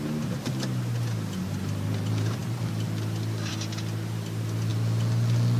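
Supercharged 1.6-litre inline-four of a 1988 Toyota MR2, breathing through an SRT-4 exhaust with resonators and a catalytic converter but no mufflers, running faintly at a steady low pitch with a slight dip about a second in. A few faint light clicks come over it.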